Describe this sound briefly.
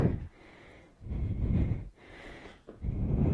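Heavy breathing of a woman exercising, picked up close on her body-worn microphone.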